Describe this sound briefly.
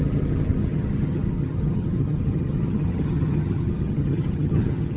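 Cabin noise inside a PAZ 320414 city bus on the move: a steady low rumble of engine and road.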